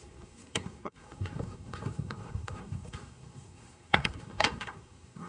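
Phillips screwdriver backing screws out of a washing machine's control-console panel: faint scraping and rubbing with a few light clicks, the loudest clicks about four seconds in.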